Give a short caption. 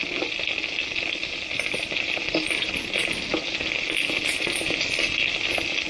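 Chicken drumsticks sizzling steadily as they fry in oil in a small frying pan on a wood-chip camp stove, with scattered small pops; the meat is browned golden and nearly done.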